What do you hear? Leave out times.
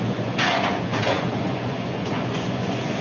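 Commercial kitchen extraction hood fan running with a steady low drone.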